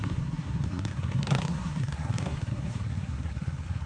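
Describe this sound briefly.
Trials motorcycle engine running steadily at low revs, with several bursts of clatter and knocks as the bike works over the rocks.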